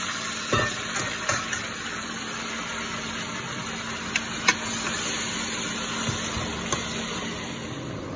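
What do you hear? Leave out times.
Seasoned pork pieces sizzling in hot oil in a covered pot: a steady hiss.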